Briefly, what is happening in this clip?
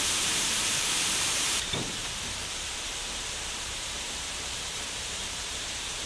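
Wheat pouring from a semi grain trailer's hopper gate through the steel grate into an elevator pit: a steady hiss, opened by clanks and rattles as the gate is cranked open.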